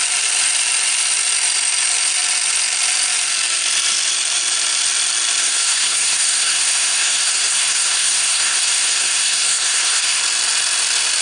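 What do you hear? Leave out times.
Meccano model Stothert & Pitt quarry crane's gear train and drive running, a steady mechanical whir with a high steady whine over it.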